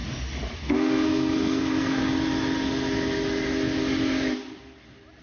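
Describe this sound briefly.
Union Pacific Big Boy 4014, a 4-8-8-4 articulated steam locomotive, passing overhead, its exhaust chuffing in a fast rhythm and growing louder as it approaches.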